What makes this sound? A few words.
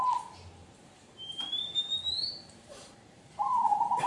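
dove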